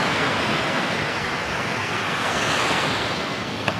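Ocean surf washing onto a sandy beach, a steady rushing that swells briefly about two and a half seconds in, with some wind on the microphone.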